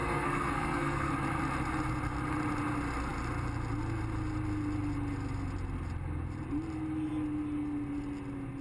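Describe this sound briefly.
BMW E36 M3's straight-six engine and wind noise heard from inside the cabin at about 260 km/h, the engine note steady at high revs.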